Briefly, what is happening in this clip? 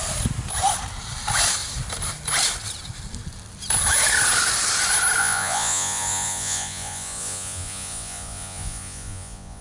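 Radio-controlled truck driving on ice, its motor whining and changing pitch.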